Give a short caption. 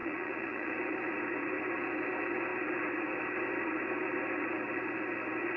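Ham radio transceiver's speaker giving steady static and hiss while the tuning dial is turned across the 80-metre band, with no station heard.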